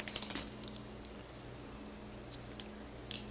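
Foil wrapper of a 2010 Bowman baseball card pack crinkling briefly, then scattered light clicks and ticks as the cards are handled.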